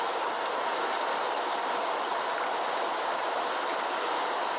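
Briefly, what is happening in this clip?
Steady rushing of a flooded creek's running water.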